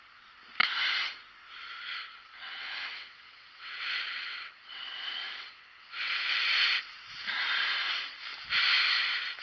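Breathing close to a head-mounted camera's microphone: hissing breaths in and out, roughly one a second. A single sharp click comes about a second in.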